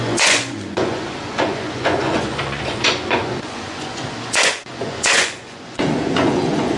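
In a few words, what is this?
nail gun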